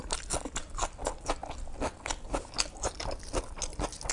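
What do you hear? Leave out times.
Close-up chewing and eating sounds of a person eating mutton curry and khichdi with the hand: steady wet chewing, lip smacks and crunches packed closely together.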